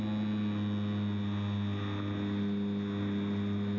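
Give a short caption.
Electric motor and propeller of a HobbyZone Super Cub RC plane, heard from a camera on the plane in flight.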